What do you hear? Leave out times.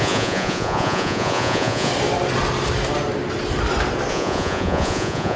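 Roller coaster over-the-shoulder restraints clicking and ratcheting as riders pull them down and lock them, over indistinct chatter of riders in the loading station.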